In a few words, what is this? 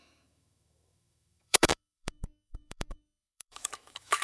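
rifle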